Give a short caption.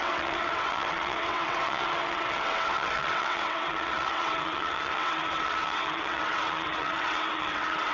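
Electric hand mixer running steadily, its beaters whirring through flour being beaten into a batter in a plastic bowl. The motor's whine holds one pitch that sinks slightly over the run.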